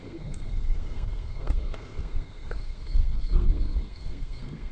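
Crickets and other insects chirping in a steady, evenly pulsing chorus, over a low rumble.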